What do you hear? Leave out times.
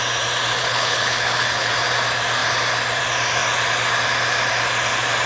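Electric heat gun running steadily, blowing hot air to shrink heat-shrink tubing over a wire end.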